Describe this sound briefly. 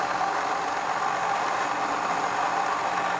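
Cosmos stand mixer's motor running steadily, its twin beaters whipping egg whites in the bowl.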